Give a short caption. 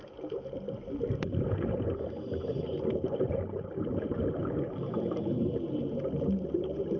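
Muffled underwater bubbling and crackling from scuba divers' exhaled regulator bubbles, heard through an underwater camera.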